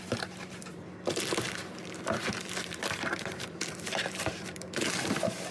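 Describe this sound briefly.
Cardboard shipping box being opened by hand and the plastic wrap inside crinkling as it is handled and pulled.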